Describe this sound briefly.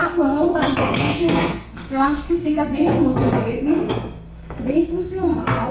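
Cups and dishes clinking and knocking against each other and a cupboard shelf as they are put away in a kitchen cabinet, a string of separate sharp clinks.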